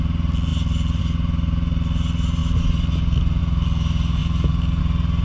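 A boat's engine running steadily with a low, even hum, with a few faint clicks over it.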